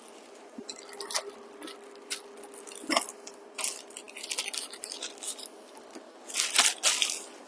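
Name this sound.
plastic bag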